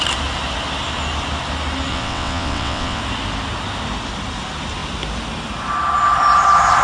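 Low rumble of a train fading into the distance. About six seconds in, another train approaches, and a louder rushing sound with a steady whine builds up.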